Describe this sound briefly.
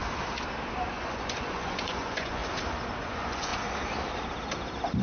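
Hand roller work with liquid waterproofing coat on a balcony floor: light scattered clicks and taps over a steady outdoor hush.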